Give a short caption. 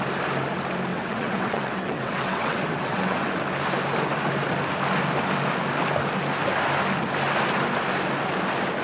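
A small motorboat under way: its engine running steadily as a low hum, with water rushing past the hull and wind on the microphone.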